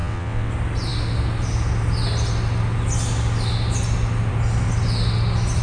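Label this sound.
bird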